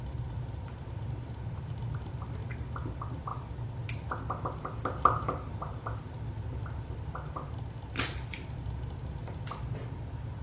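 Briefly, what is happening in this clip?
Lips pressing and smacking together over freshly applied red lipstick and lip gloss.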